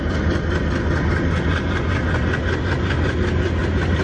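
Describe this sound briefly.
Diesel locomotive hauling a passenger train, its engine running loud and steady under power as it approaches.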